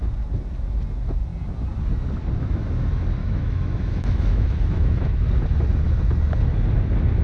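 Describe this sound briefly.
Wind buffeting the microphone of a camera mounted on the outside of a moving car: a loud, steady low rumble with no distinct events.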